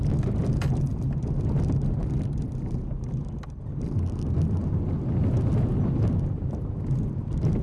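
Renault Oroch pickup driving over a rough dirt road, heard from inside the cab: steady engine and road rumble, with scattered knocks and rattles from the bumps, several of them near the end.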